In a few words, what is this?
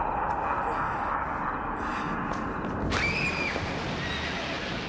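horse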